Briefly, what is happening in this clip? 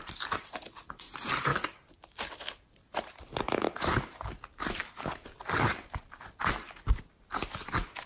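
Hands squeezing, folding and stretching soft clay and slime, with irregular sticky crackling and tearing sounds as the material pulls apart.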